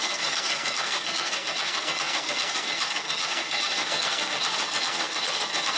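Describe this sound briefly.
Milling machine driving a radiused slitting saw through an aluminium bronze crosshead, cutting a slot: a steady, dense cutting noise with a steady high tone.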